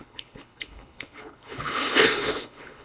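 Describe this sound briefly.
Close-miked chewing of crisp, juicy watermelon: a run of small wet clicks and crunches.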